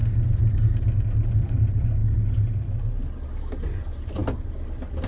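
Yamaha outboard motor running the boat under way, a steady low drone that drops away about halfway through as it is throttled back. A few knocks follow near the end.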